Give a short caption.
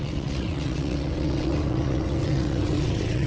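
An engine running steadily.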